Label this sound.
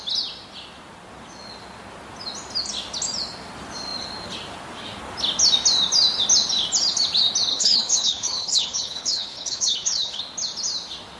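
bird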